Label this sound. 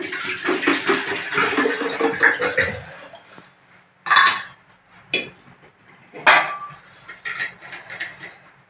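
water pouring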